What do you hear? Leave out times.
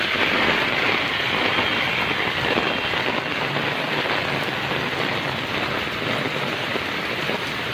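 Heavy rain falling steadily on a wet paved street.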